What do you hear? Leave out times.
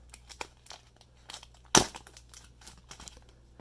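Clear plastic wrapping of a trading-card repack being torn open and crinkled by hand.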